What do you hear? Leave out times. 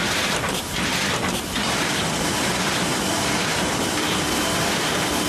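MK1060 automatic sheet-fed die-cutting press running.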